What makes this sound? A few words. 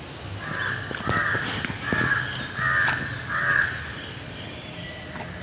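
crow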